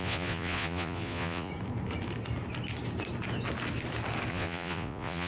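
Packaging crinkling and rustling in quick irregular bursts as a parcel is opened and a knit garment is pulled out and handled.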